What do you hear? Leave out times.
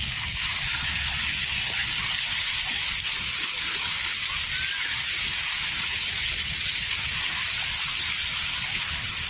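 Fountain jets splashing into their basin.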